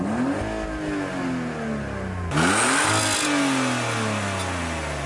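Car engine revved twice while parked: each time the pitch climbs quickly and then falls slowly back toward idle, the second rev with more intake and exhaust hiss. The sound cuts off suddenly near the end.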